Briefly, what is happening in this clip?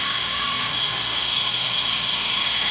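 Brush cutter engine running steadily at low speed.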